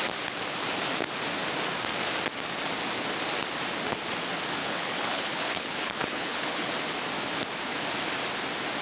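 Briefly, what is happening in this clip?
Steady rush of breaking ocean surf.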